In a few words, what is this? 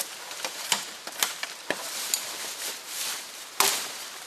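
knocking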